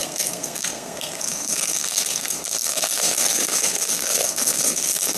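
Plastic food wrapper being crinkled and handled, a run of sharp crackles that gets busier about one and a half seconds in.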